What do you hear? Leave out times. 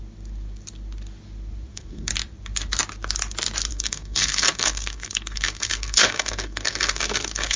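Glossy slime being worked by hand, crackling and popping in dense bursts.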